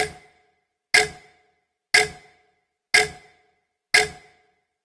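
Clock ticking: six sharp ticks, one a second, each dying away quickly, with silence between them.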